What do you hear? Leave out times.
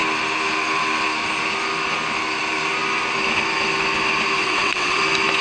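Motorboat engine running steadily at speed, a constant drone with water and wind rushing past, and a few short knocks now and then.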